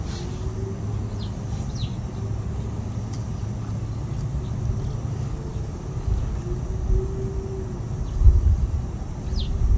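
Outdoor ambience: a steady low rumble with a few short, high, falling chirps, two about a second in and one near the end. A few low bumps come near the end.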